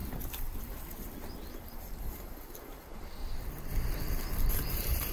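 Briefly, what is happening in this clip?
Handling sounds as a cow tail is hung from a branch and skinned with a knife.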